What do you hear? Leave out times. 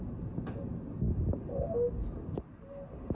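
Tobu 10050 series electric train pulling out of a station and gathering speed, heard from inside the cab: a steady rumble of running gear.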